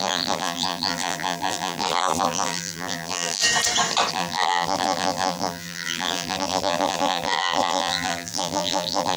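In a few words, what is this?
hen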